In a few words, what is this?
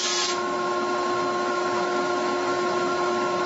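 cordless drill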